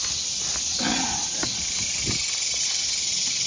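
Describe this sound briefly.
Steady high chirring of insects in a summer garden.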